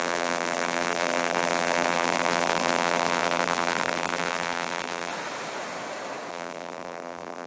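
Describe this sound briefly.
Storm surf breaking on a pebble beach.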